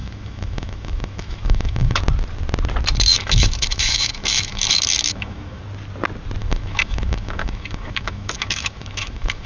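Metal hand tools and engine parts clicking, clinking and scraping as a spark plug is fitted into the engine, with a denser run of rapid clicking for about two seconds midway.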